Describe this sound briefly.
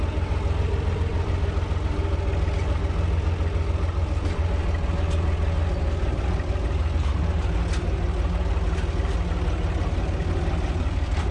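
U445 DT 4x4 tractor's four-cylinder diesel engine running steadily under way, heard loud from inside the open cab, with a few sharp clicks and rattles.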